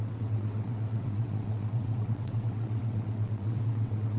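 Motorboat engine running steadily at low speed, a constant low drone with the wash of the hull through the water.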